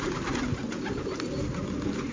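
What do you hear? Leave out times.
A flock of domestic pigeons cooing in many overlapping calls, with scattered sharp clicks as they peck grain from the ground.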